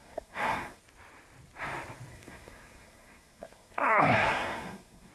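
Heavy breathing of a mountain biker pedalling hard: short, forceful exhales about every second. The loudest, about three and a half seconds in, is a voiced groan.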